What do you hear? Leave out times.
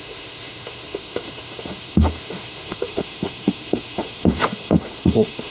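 Plastic spoon digging and scraping through beetle-rearing soil.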